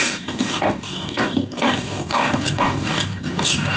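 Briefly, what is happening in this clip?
Eating rice and meat curry by hand: fingers mixing and scooping rice against a plate, making many short, irregular clicks and scrapes, with chewing of big mouthfuls.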